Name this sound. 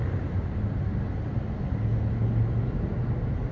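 traffic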